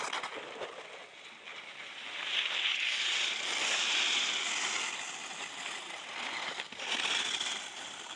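A giant slalom racer's skis carving past close by on firm snow, a scraping hiss right at the start. Louder stretches of rushing hiss follow in the middle and near the end.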